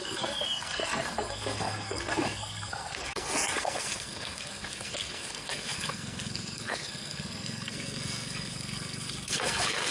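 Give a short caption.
Feet splashing as a person wades through shallow stream water.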